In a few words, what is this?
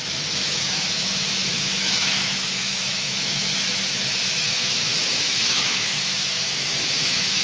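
spray gun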